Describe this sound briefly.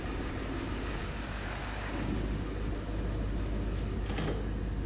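Gas-fired forced-air aircraft engine preheater running, its burner and blower fan making a steady low drone.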